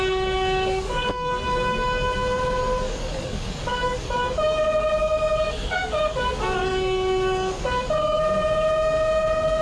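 Bugle sounding a slow funeral-honours call: long held notes stepping up and down among the bugle's few natural notes, each lasting a second or two, the last one the longest.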